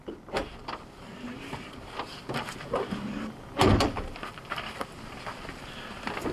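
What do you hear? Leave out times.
Scattered knocks and clunks of a travel trailer's door, footsteps and a folding camp chair as a person steps out and sits down.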